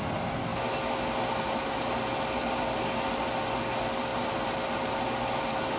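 Bosch brake lathe running with a brake rotor spinning on its arbor: a steady motor whir with a steady hum running through it.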